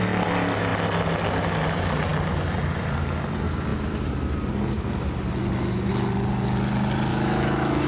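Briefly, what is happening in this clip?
Engine of a vintage-class dirt-track race car lapping the oval, its note falling and climbing again as it goes round.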